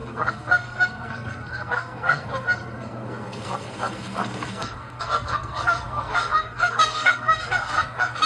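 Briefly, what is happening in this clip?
Canada geese honking loudly and rapidly over one another in a territorial fight.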